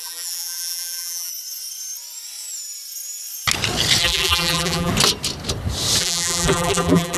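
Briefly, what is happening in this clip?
Corded circular saw ripping a sheet of 3/4-inch plywood lengthwise: a steady high whine that dips slightly in pitch now and then as the blade works through the cut.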